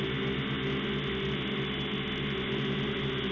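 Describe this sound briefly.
Syma X5C-1 quadcopter's small motors and propellers whirring steadily and loudly, picked up close by its own onboard camera microphone. The pitch wavers briefly a few times as the drone manoeuvres.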